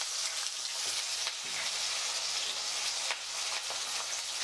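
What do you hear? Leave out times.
Chopped onions hitting hot oil in a metal kadhai: a sizzle that starts suddenly and carries on as a steady frying hiss, easing slowly, with the metal ladle now and then scraping and stirring against the pan. The onions are being fried only until soft, still white.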